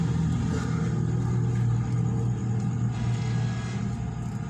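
Steady low mechanical hum, like a motor or engine running without change.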